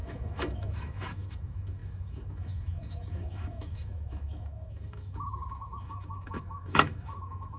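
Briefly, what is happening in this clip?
Scattered clicks and knocks of hands handling metal and plastic parts of a scooter's handlebar and front fork, at irregular intervals, over a low steady hum. Birds chirp in the background.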